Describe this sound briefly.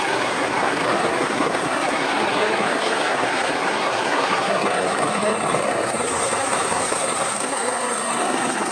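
Helicopter noise heard from on board: a steady, loud rushing of engine and rotors with a thin, steady high whine over it.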